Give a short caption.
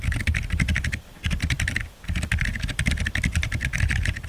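Fast typing on a handwired split keyboard with Akko Penguin silent tactile switches and 3D-printed keycaps: a rapid, continuous patter of keystrokes.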